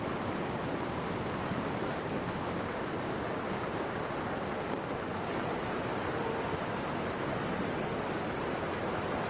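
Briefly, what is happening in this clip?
Steady rush of fast-flowing water.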